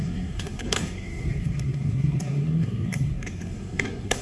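Light, irregular clicks and ticks of a precision screwdriver on the tiny screws and metal frame of an opened iPhone, the sharpest about a second in and near the end, over a steady low hum.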